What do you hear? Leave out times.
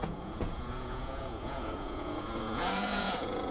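Small HOBBYTECH B213 nitro engine in an RC buggy running on the track.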